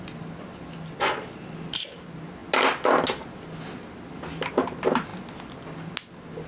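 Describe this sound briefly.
Scattered clicks, clinks and knocks of pliers, a screwdriver and 18650 cells being handled on a desk as the cells are worked apart from the pack's nickel tabs and circuit board.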